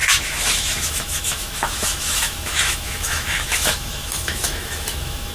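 Soft rustling and rubbing of paper as a sticker is handled and smoothed down onto a planner page by hand, with a few light ticks.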